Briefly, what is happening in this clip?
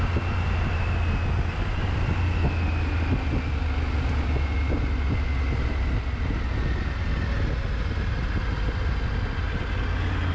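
Motorcycle being ridden: a steady low rumble of engine and road noise, with the engine note slowly rising and falling several times as the revs change.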